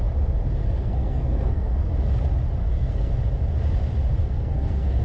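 Steady low rumble of a vehicle driving on a paved road, heard from inside the cab: engine and tyre noise, even throughout.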